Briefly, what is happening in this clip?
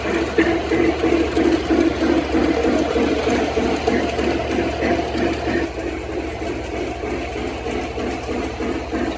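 Model-railroad steam locomotive pulling Christmas cars along shelf-layout track.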